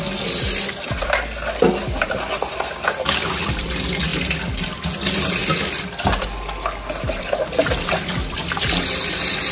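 Kitchen tap running into a stainless steel sink as a dish-rack part is rinsed under the stream. A few sharp knocks come through, the loudest two about one and a half seconds in.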